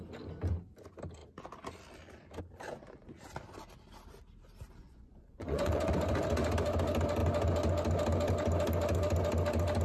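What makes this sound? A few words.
sewing machine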